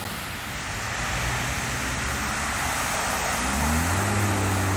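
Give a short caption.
Storm water gushing up from a sewer manhole whose cover has blown off, a steady rushing hiss: the sign of a storm sewer overloaded by flash flooding.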